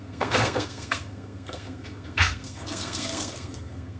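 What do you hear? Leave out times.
Kitchen sink tap running in short spells, with scattered knocks and clatter of dishes and utensils, over a steady low hum.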